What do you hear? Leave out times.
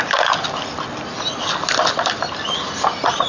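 Hard plastic pieces of a Nina Ottosson dog puzzle clattering, knocking and scraping on brick paving as two puppies nose the cones off the board and root for treats, in irregular clicks and bursts of rattling.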